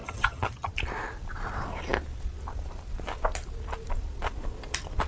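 Close-up chewing of a large mouthful of food with the mouth closed: irregular wet smacking clicks, over a steady low hum.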